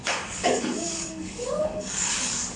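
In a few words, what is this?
click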